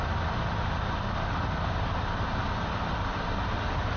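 Electric fan running: a steady rushing noise with a low rumble underneath.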